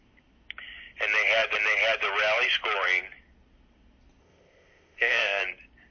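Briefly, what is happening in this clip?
Speech only: a person talking in short phrases with pauses between them. The voice sounds thin and narrow, as over a telephone line.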